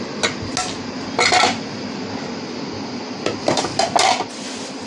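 Chopped onion being spooned into a mixer-grinder jar: scattered knocks and clatters of a wooden spoon against the plate and jar. A quick cluster comes about one and a half seconds in and another near four seconds in.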